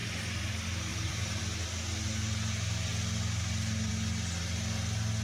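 A steady low mechanical hum, like a motor or engine running at a constant speed.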